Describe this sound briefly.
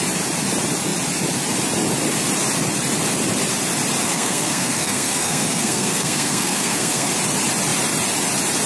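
Water pumped by large lift-irrigation pumps surging out of wide delivery outlets into a canal: a steady, even rush of churning water.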